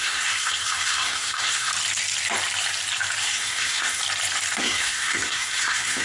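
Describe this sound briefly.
Beef kofta meatballs shallow-frying in oil in a nonstick pan.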